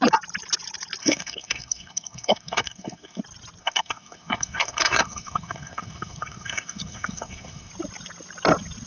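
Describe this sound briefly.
Aloo samosas deep-frying in hot oil in a wok.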